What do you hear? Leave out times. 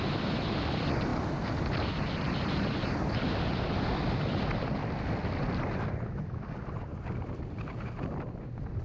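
Heavy wind noise buffeting the microphone of a GoPro Hero5 Black mounted outside a moving car: a loud, steady rushing with a deep rumble underneath.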